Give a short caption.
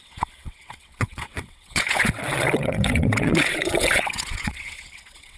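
Muffled underwater water noise.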